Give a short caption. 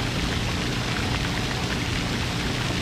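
Steady, even background hiss with a faint low hum underneath and no distinct events.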